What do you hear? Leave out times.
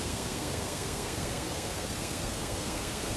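Steady, even hiss of background noise with no knocks, howls or other distinct sounds.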